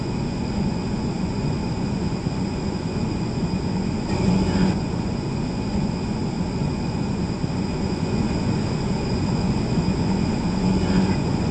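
Steady outdoor ambience with machine noise: a constant low drone with several steady whining tones over it. It is background ambience copied onto a track by ambience matching, which widens it to stereo.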